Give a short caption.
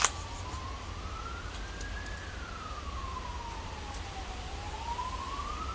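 A siren wailing.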